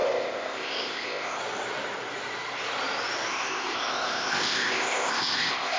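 Electric 1/10-scale RC GT cars with 21.5-turn brushless motors racing on a carpet track: high motor whines rising and falling as the cars accelerate and brake, over a steady hiss. Several sharp knocks, the loudest just after the start and a few more in the second half.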